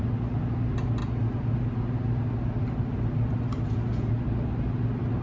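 A person chewing food with the mouth closed, with a few faint mouth clicks, over a steady low hum.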